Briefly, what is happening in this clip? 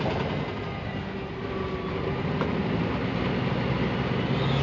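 Mercedes-Benz O345 Conecto city bus heard from inside the cabin while driving: its diesel engine and Voith automatic transmission running under way, with road and body noise.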